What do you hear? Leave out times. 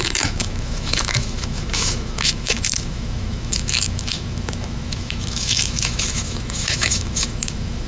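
Thick gold foil wrapper being torn and crinkled between fingertips close to a microphone: irregular sharp crackles in bursts with short quiet gaps.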